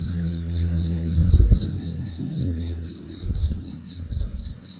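Steady high-pitched insect chirping, about four to five chirps a second, over soft low thumps and rustling from hands working yarn with a crochet hook, the thumps strongest about one and a half seconds in.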